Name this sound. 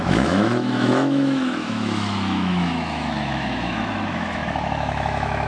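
diesel truck engine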